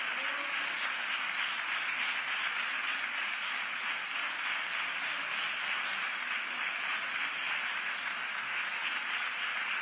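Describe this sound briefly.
Audience applauding, a dense, steady clapping that carries on without a break.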